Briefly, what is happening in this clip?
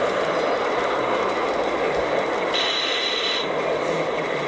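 LGB G-scale model of a Saxon IV K narrow-gauge steam locomotive and its coaches running along garden-railway track: a steady rolling rumble of wheels and motor that slowly fades as the train moves away.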